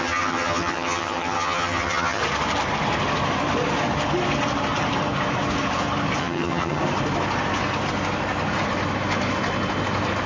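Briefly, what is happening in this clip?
Industrial meat-processing machinery, a large meat grinder among it, running with a steady mechanical drone and a low motor hum.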